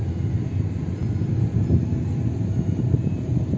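Moving car: steady low rumble of road and engine noise as it drives along.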